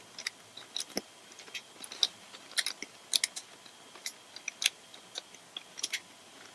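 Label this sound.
rubber bands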